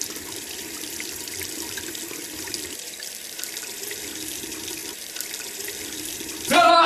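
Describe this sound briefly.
Steady hiss of running water, as from a tap.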